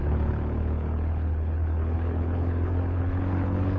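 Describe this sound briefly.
Bajaj Pulsar 200 DTSi's single-cylinder engine running through its stock exhaust under way. It accelerates, its pitch climbing steadily and dropping sharply at each upshift.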